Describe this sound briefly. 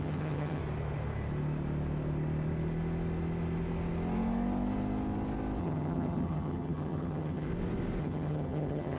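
Four-wheeler (ATV) engine running as it cruises down a paved street, heard from on board with wind and road rumble.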